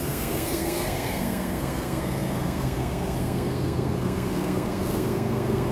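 A motor vehicle engine running, a steady low hum that grows slightly louder, over street noise.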